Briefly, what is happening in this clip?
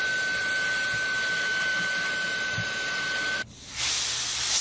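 Small metallic clicks and ticks of a precision screwdriver driving screws back into a laptop's motherboard.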